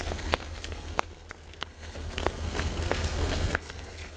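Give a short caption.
Footfalls of a large pack of road runners on asphalt as they pass close by: many irregular light slaps of running shoes, over a steady low rumble and scattered voices.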